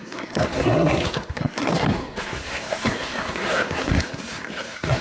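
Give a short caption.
A cardboard box being cut open with a knife, its flaps pulled open and the plastic bubble wrap inside handled: irregular crinkling and scraping with light knocks.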